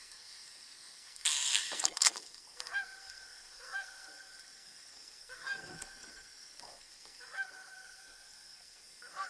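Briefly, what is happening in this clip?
Fishing cast and retrieve with a spinning rod.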